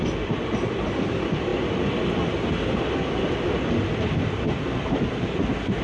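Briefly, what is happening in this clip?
ICF passenger coach wheels running over the track at speed: a steady rumble with frequent clickety-clack knocks from the rail joints. Heard from inside the moving coach.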